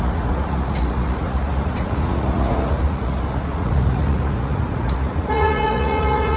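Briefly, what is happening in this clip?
Steady rumble of heavy, slow-moving highway traffic below.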